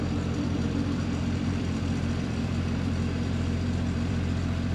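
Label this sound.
tractor engine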